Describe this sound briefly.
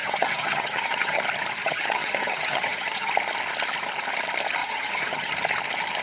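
Small forest creek running over rocks: a steady rush of water with many small splashes and trickles.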